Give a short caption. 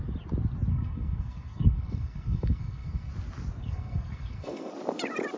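Wind rumbling on the microphone on an open golf course, with faint bird calls.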